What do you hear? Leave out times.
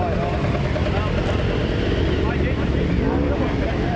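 Many motorcycles riding past slowly in a procession, their engines running together at low revs, with single bikes revving up and down now and then.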